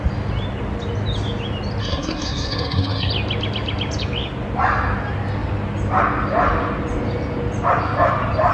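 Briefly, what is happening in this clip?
Riverbank ambience: a steady low wash of background noise with songbirds trilling now and then. Short barking calls come in bouts of two or three several times, at a distance.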